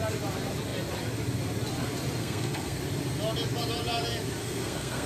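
Street ambience: a steady low rumble with people talking indistinctly in the background.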